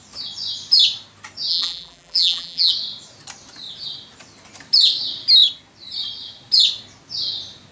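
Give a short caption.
Lombok white-eye (pleci Lombok, kecial kuning) calling in fast runs of short, high chirps, 'ciak ciak', repeated without a break. This is the lively 'gacor' calling that keepers play to spur other white-eyes to answer and sing.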